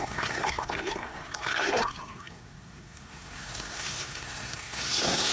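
Water splashing and trickling as a cloth is soaked in a metal bucket. About four and a half seconds in comes a sudden loud hiss of steam as the damp cloth smothers a burning chip pan, fading slowly.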